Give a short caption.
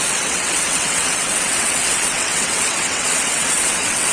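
Sandblaster nozzle blasting abrasive with compressed air onto a motorcycle engine, a loud steady hiss.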